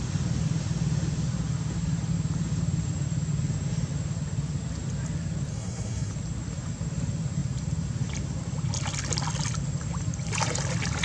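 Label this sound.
water splashing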